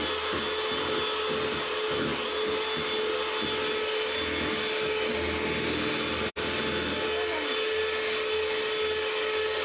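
Handheld electric mixer running steadily, its beaters whipping a white cream mixture in a plastic bowl, with a steady whine. The sound cuts out for an instant about six and a half seconds in.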